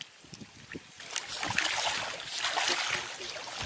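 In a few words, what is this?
water splashing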